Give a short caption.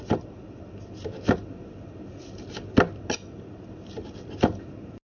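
Sushi knife slicing through a maki roll and tapping down on a plastic cutting board.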